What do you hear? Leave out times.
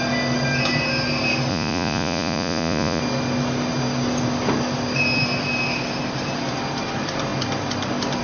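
Wohlenberg Quick Binder perfect-binding machine running: a steady mechanical hum with repeated sharp clicking and clatter from its moving parts.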